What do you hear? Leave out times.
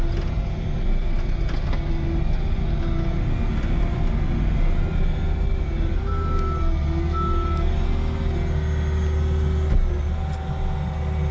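Engine of a snow-clearing machine with a hydraulic front blade, running steadily under load as it pushes snow, heard from inside its cab. A steady whine sits over a deep drone.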